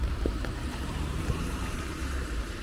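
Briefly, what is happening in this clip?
Wind on the microphone, a steady low rumble, over an even hiss of traffic on wet streets.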